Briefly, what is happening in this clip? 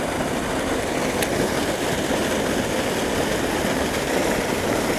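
Steady, even rush of water gushing from a spillway outfall pipe into a creek running high after flooding.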